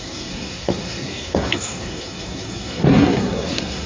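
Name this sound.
firecracker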